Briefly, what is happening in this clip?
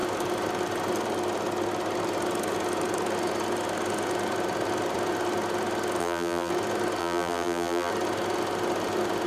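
Steady mechanical hum made of several constant tones, unchanging in pitch and level.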